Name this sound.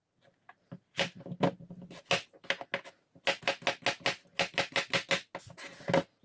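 knocking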